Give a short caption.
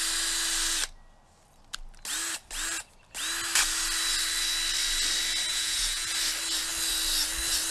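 Electric drill spinning a fine abrasive disc from a 3M headlight restoration kit against a plastic motorcycle windscreen, at the stage of buffing out the deeper scratches left by the coarser first pad.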